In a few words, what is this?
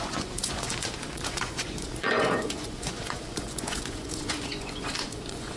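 campfire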